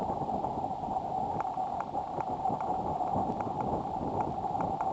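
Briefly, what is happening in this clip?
A steady, unchanging engine hum mixed with rushing wind and water noise.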